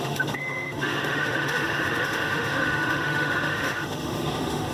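Truck engine running steadily, heard from inside the cab. A short high beep comes about half a second in, then a steady high-pitched whine of several tones starts about a second in and stops about four seconds in.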